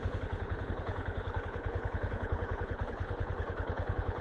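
Yamaha Ténéré 250's single-cylinder four-stroke engine idling steadily, an even, fast pulse with no revving.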